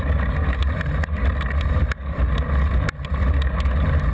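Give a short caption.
Steady, loud rushing of wind on the mic of a camera mounted on a mountain bike's front fork, with the knobby front tyre rolling on asphalt during a downhill ride. A few brief knocks break through as the bike jolts over bumps.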